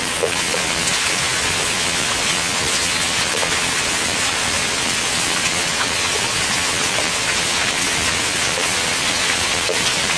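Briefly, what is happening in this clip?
Steady rain falling on a shallow pool of water: an even hiss of drops with occasional louder single drips.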